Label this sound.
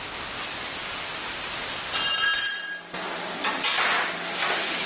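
angle grinder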